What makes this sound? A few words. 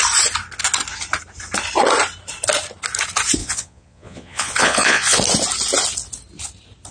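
plastic packaging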